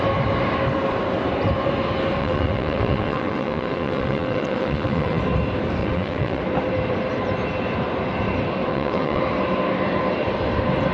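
Twin jet engines of an Airbus A320-family airliner at low taxi power as it turns and lines up on the runway: a steady rushing hum with a whine held on a few fixed pitches.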